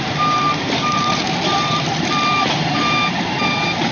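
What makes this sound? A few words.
backup alarm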